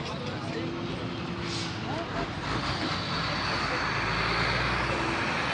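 Road traffic noise, a steady hiss and rumble that grows louder about halfway through, with voices murmuring in the background.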